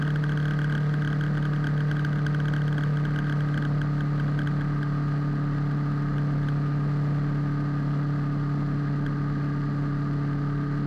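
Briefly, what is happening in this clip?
Kawasaki ER-6F motorcycle's parallel-twin engine running at steady, unchanging revs, a constant loud drone.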